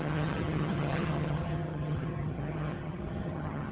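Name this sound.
jet airliner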